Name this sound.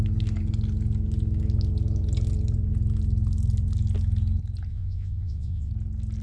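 octopus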